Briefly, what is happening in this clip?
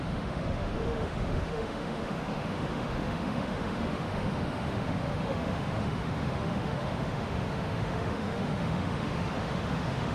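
Fast-flowing river rushing.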